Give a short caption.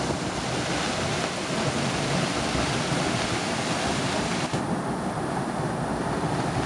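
Waterfall: a steady rush of falling water, its hiss turning brighter and duller a few times.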